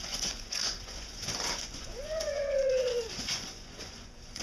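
Cardboard, plastic wrap and packing paper being pulled about and crumpled as a box is unpacked, rustling and crinkling in several short bursts, the loudest just under a second in. About two seconds in, a brief falling pitched sound lasts about a second.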